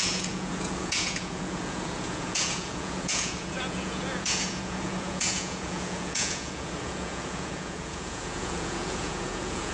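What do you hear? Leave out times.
Steady, loud noise of a large fire scene: fire apparatus running and ladder-pipe water streams pouring onto the burning buildings.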